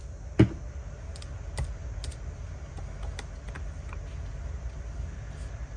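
Hands pressing down and handling cardstock pieces on a craft mat: one sharp tap less than a second in, then light scattered clicks and taps of paper.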